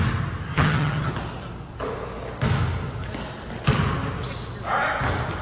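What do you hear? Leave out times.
Basketballs bouncing on a gym floor in quick repeated strikes during a game, with sneakers squeaking and voices calling out, all echoing in a large hall.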